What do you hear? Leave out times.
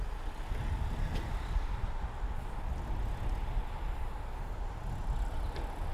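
Road traffic passing over the bridge: a steady, wavering low rumble of cars.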